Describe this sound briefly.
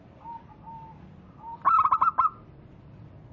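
Zebra dove (perkutut) cooing.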